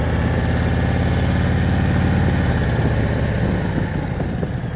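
Harley-Davidson motorcycle's V-twin engine running at low speed while the bike is turned around, growing fainter in the second half.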